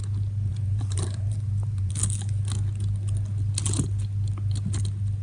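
Metal keychain chains and split rings on Lego minifigure keychains clinking as they are turned in the hand, in a few short scattered bursts. A steady low hum runs underneath.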